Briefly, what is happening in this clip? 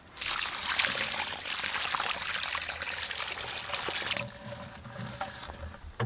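Water poured onto loose soil around a newly planted sapling.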